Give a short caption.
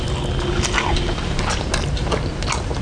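Chewing and biting of rice and fried food eaten by hand, with many short, irregular wet mouth clicks and occasional crunches.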